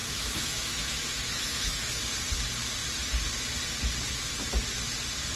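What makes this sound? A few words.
frying meat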